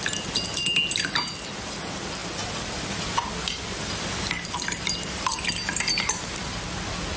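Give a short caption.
Cups, saucers and spoons of a tea service clinking as tea is served, a run of small clinks over a steady hiss.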